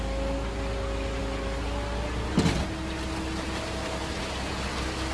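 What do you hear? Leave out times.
Truck-mounted concrete pump and diesel engines running steadily while concrete is pumped.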